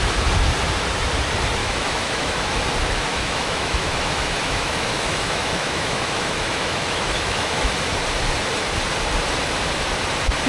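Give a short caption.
Waterfall and rocky stream rushing: a steady, even roar of falling and tumbling water.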